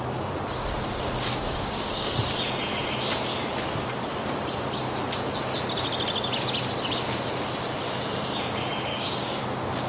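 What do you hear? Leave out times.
Forest ambience.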